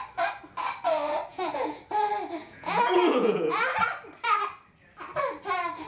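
Toddler laughing hard: a string of short, high-pitched bursts, then a longer unbroken peal in the middle, then more short bursts.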